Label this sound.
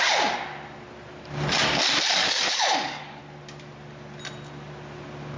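air ratchet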